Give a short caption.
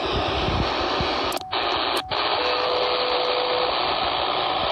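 CB radio receiver on 27.255 MHz upper sideband giving out steady band-noise hiss through its speaker, broken by several brief dropouts.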